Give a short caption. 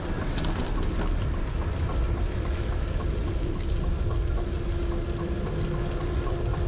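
Bicycle rolling over asphalt with wind buffeting the camera microphone: a loud, steady low rumble with a faint steady hum.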